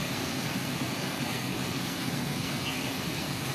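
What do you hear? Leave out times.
Steady low outdoor background rumble.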